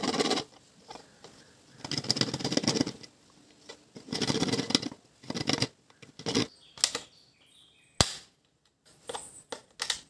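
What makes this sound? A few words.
hacksaw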